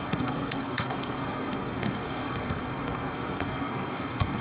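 Computer keyboard typing: scattered, irregular key clicks, with one sharper click about a second in.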